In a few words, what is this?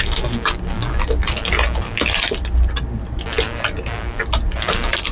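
candy wrapper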